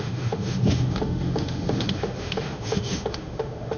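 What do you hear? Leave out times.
Kitchen knife sawing back and forth through grilled pork on a wooden cutting board, a steady run of rasping strokes.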